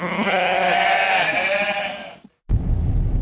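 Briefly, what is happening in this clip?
Goat bleating.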